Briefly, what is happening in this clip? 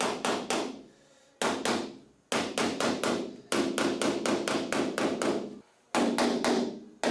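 Hammer striking a steel chasing punch on a copper sheet, tapping out texture in the copper relief.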